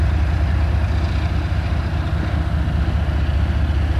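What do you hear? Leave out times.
CSX diesel-electric locomotive passing on the track.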